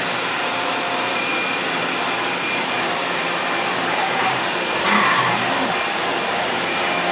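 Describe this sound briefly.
Upright vacuum cleaner running steadily, with a steady hum and whine over its rushing noise, as it is pushed back and forth over a hardwood floor.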